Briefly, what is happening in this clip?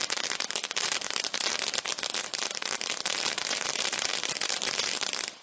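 Winda Fireworks 'Killer Fountain' 24-shot cake firing.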